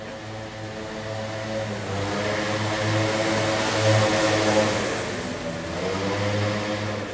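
A vehicle passing by, its engine and road noise swelling to a peak about three and a half to four and a half seconds in and then fading away, over a steady hum.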